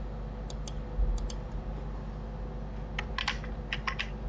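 Clicks of a computer keyboard and mouse, the sound of someone working at a computer. There are a few quick pairs of clicks, then a rapid cluster about three seconds in, then two more near the end.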